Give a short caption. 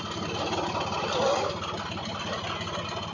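Tractor engine running steadily at a low, even speed, powering a borewell pipe-lifting machine.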